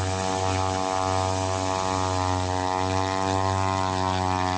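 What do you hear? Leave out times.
Cessna Caravan single-engine turboprop taxiing uphill under power: a steady propeller and engine drone that wavers in pitch.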